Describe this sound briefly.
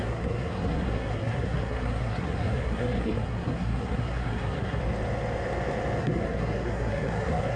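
Freightliner tow truck's diesel engine running steadily while its winch drags a pickup up out of a ditch, with a few sharp knocks along the way.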